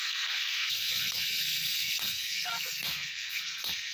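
Hammer striking a chisel held in tongs on red-hot steel, cutting the billhook blade: four sharp blows, about one every 0.8 seconds, over a steady hiss.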